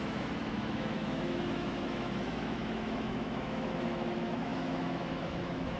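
Steady rushing of wind and water on a catamaran under way through choppy water, with the low hum of its motor underneath.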